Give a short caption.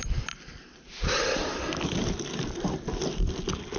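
Wet monofilament gill net being handled and pulled into a boat: irregular rustling and scraping of the mesh against gloves and the boat floor.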